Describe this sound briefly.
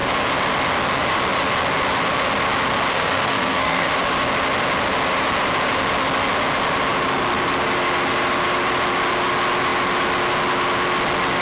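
Microlight trike's engine running at a steady speed, heard through heavy wind rush in the open cockpit. The engine's steady hum stays unchanged throughout.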